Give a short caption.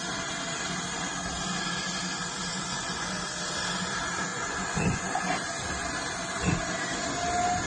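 Steam tank locomotive 4277, a GWR 4200-class 2-8-0T, hissing steam as it starts to pull out of the platform after its whistle.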